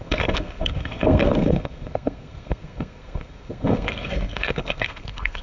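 Handling noise on a small camera held close to the microphone: irregular clicks and knocks, with a stretch of rubbing about a second in and a quick run of clicks near the end.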